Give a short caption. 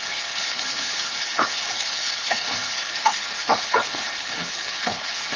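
Fish and scallops sizzling as they sear in a hot pan, a steady hiss broken by about a dozen short clicks and taps as the pieces are turned over.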